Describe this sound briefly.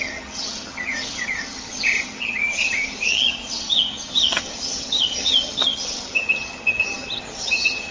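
Many birds chirping and trilling over a steady low hum.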